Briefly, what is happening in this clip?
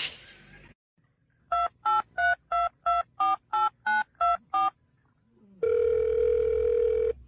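Telephone keypad tones.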